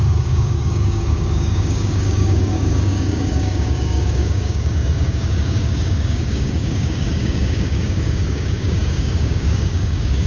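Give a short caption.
Slow-moving CSX freight train passing close by. Its two lead diesel locomotives run past first.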